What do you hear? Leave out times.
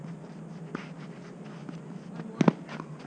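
A tennis rally on a clay court.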